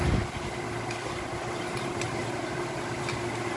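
Steady low mechanical background hum with a constant tone in it. A low bump comes in the first half-second and a few faint clicks follow as the metal fuser-roller frame is handled.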